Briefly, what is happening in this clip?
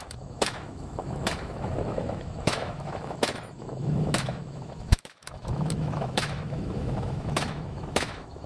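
Bergara BMR .22 LR bolt-action rifle firing single shots from a bench rest.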